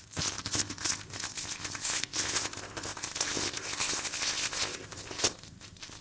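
Thin clear plastic bag crinkling as it is worked open one-handed and an acrylic keychain is slid out of it, with one sharp click about five seconds in before the crinkling dies down.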